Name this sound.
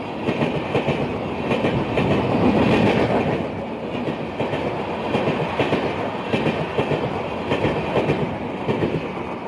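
train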